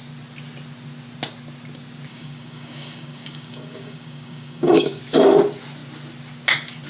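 A woman's two short, breathy bursts of laughter about four and a half seconds in, with a few light clicks or taps around them over a faint steady hum.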